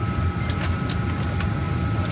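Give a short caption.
Airliner cabin noise: a steady low rumble from the aircraft with its engines running, a faint steady whine above it, and a few scattered light clicks.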